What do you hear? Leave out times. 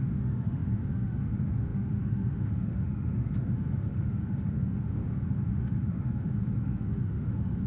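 Steady low cabin rumble of a jet airliner in flight, engine and airflow noise as heard beside a window over the wing.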